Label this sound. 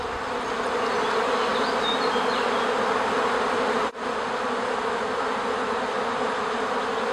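honeybees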